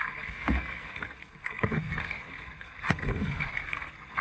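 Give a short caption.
C1 sprint canoe paddled hard.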